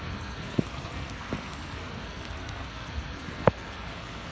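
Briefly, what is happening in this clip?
Heavy rain falling steadily, an even hiss, with a few sharp taps standing out above it.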